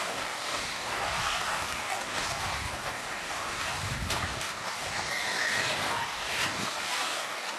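Electric 4WD RC off-road cars with stock 13.5-turn brushless motors racing on a carpet track: a steady mix of motor whine and tyre noise on the carpet.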